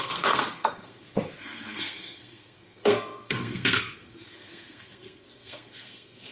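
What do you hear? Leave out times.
Stainless steel pots, bowls, plates and spoons clattering and clinking as they are handled and set down, some strikes leaving a short metallic ring.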